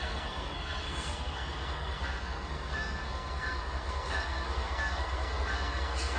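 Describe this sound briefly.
CN General Electric C44-9W diesel locomotives running low and steady as the consist rolls slowly past, growing louder as the lead unit draws near.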